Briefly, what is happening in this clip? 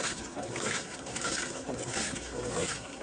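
Consul CWL16AB 16 kg top-load washer agitating its load.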